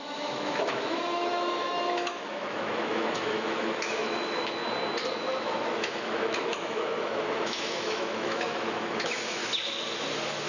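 Aluminium die-casting machine running: a steady mechanical din with clicks and knocks, and bursts of hiss about eight and nine seconds in as mist clouds the open die.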